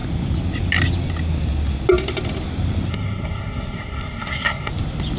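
A few scattered clinks and knocks of metal utensils and dishes being handled, the loudest a single ringing clink about one and a half seconds in.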